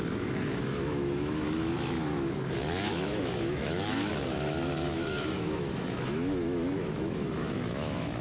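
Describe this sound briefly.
1996 Honda XR100R's single-cylinder four-stroke engine under race load.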